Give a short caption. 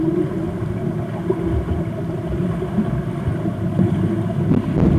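Pool water heard underwater.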